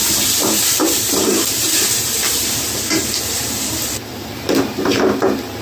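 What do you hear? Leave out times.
Sliced onions sizzling as they fry in a steel pot, on their way to browning.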